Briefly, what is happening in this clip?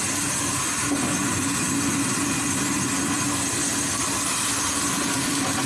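Steady hum and hiss of a gas stove burner, with a few faint clicks from the wire grill basket as it is turned over the flame.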